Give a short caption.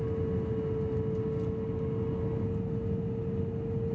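Jet airliner cabin noise in flight: a steady low rumble of engines and rushing air with a constant mid-pitched whine on top.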